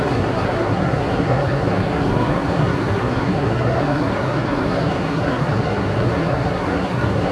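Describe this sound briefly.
Steady low hum of a 45-ton electric locomotive moving slowly along the yard track. Insects chirp above it in short repeated pulses.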